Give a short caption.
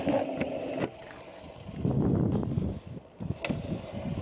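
Homemade mini bike built from a Razor E300 riding on asphalt.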